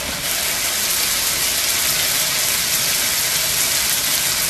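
Sliced dumpling wrappers deep-frying in a wok of hot oil, a steady hissing sizzle, with a short click right at the start.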